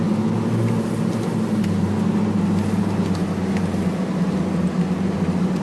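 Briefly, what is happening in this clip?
Pickup truck on snow tracks driving through deep snow: the engine runs with a steady low drone.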